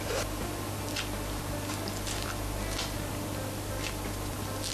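Close-miked eating sounds as a woman bites and eats ice cream from a small cup: a few soft, separate mouth clicks and smacks over a steady low hum.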